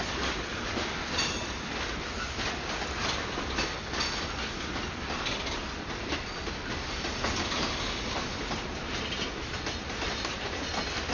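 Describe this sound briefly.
Train cars rolling past, wheels clattering steadily over rail joints and switchwork.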